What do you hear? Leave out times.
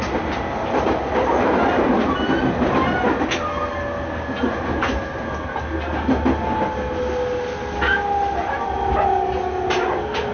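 JR 209 series electric train heard from inside the car while running: steady wheel and track rumble with scattered rail-joint clicks.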